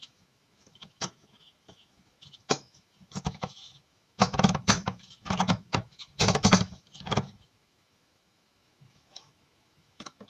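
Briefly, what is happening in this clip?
Hand-held manual can opener turned around the rim of a tin can: rapid metallic clicking and crunching as its cutting wheel bites through the lid.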